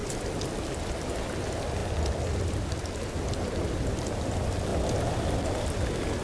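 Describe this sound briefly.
Waterfall: a steady rush of falling water with fine splashing, swelling and easing slightly in strength.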